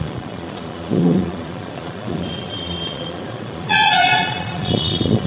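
A vehicle horn honks once, about a second long, about four seconds in.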